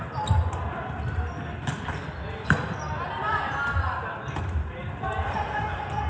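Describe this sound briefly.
Volleyballs being passed and hit, with irregular sharp slaps of balls on forearms and hands and thuds of balls bouncing on a hardwood gym floor, over the constant chatter of many players' voices echoing in a large gym.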